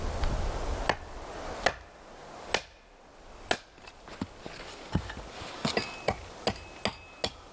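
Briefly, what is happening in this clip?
Axe striking wood.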